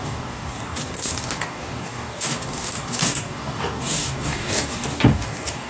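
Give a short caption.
Small plastic parts of a Gundam model kit being handled and fitted together by hand.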